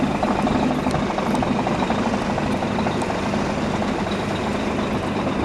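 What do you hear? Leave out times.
Scania P380 8x4 tipper truck's diesel engine idling steadily, with an even pulsing throb.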